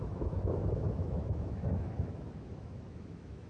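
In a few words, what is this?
thunder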